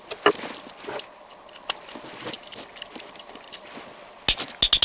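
Small metal parts being handled: light clicks and rustles from a carbide cutter insert and the NeoPlane cutting disc. Near the end comes a sharp click, then a quick run of four clicks as a T-handle torque key engages the disc's insert screw.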